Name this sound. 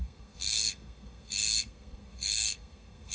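vibration motor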